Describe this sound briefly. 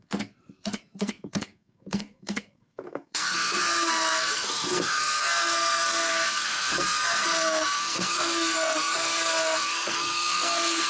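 A quick series of about ten sharp clicks.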